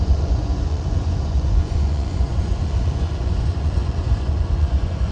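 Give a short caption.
Freight train cars rolling past: a steady low rumble.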